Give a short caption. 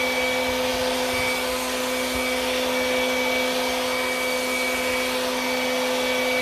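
Greenworks 40V cordless 150 mph leaf blower running at a steady speed: an even rush of air with a steady high whine from the fan.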